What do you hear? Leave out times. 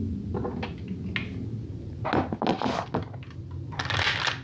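Handling noise.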